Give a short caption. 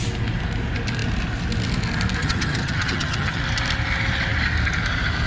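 HO scale model streetcar running on its track: a faint whirring of its small motor and wheels with scattered light clicks over a steady room hum.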